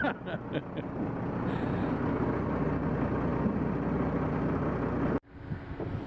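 John Deere 437E log loader's diesel engine and hydraulics running steadily under load as it loads logs onto a logging truck. The sound breaks off abruptly near the end, giving way to a lower, quieter engine hum.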